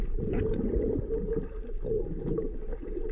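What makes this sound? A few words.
sea water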